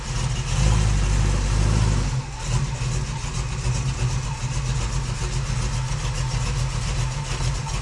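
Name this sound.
car engine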